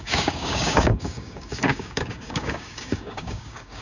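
Paper envelope rustling and crinkling as a sheet of stickers is slid out of it, loudest in the first second, then fainter handling rustles.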